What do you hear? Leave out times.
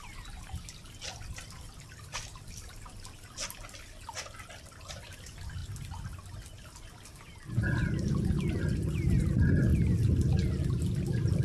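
Stream water dripping and trickling over rocks, with many small clicks and a few faint high chirps.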